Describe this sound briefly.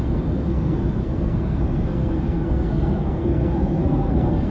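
Steady cabin noise of a jet airliner in cruise: an even rumble of engine and airflow with a constant low hum.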